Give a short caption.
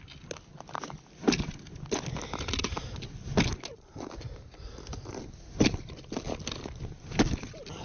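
A boot kicking a hole through the ice at an ice-fishing hole: a run of sharp, irregularly spaced thuds and cracks.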